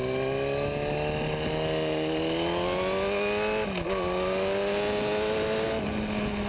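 Motorcycle engine heard from on board while cornering, revs climbing steadily, briefly dipping and picking up again about three and a half seconds in, then easing off near the end, with wind rush over the microphone.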